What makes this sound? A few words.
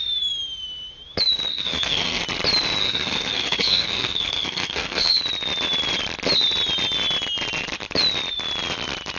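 firework fountain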